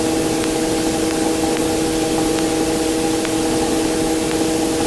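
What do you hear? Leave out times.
Steady cabin noise of a Robinson R44 helicopter in low, slow flight: a loud, even hiss with several steady hums under it and a faint click now and then.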